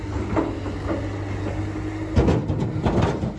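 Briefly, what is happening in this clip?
Komatsu hydraulic excavator running and loading sand and rock into a dump truck bed.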